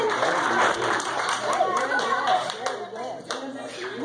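Scattered clapping from a small audience, with children's voices talking and calling over it.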